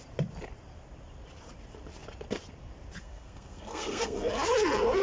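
Zipper of a padded fabric carry case being pulled open: a rasping run lasting about a second and a half near the end, after a couple of light handling knocks.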